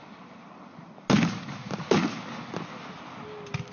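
Aerial fireworks shells bursting overhead: two loud booms about a second apart, each trailing off in an echo, then a few fainter pops.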